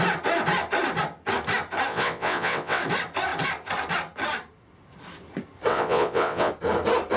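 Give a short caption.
Hand backsaw cutting a wooden board.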